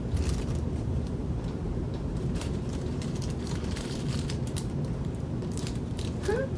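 Two kittens wrestling on a fabric blanket: faint, scattered rustling and scratching of their paws and claws on the cloth, with a short faint squeak about six seconds in.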